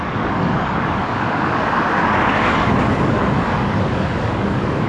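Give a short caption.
Steady road and tyre noise from a car driving on a rain-wet street.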